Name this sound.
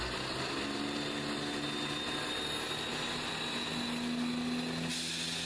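train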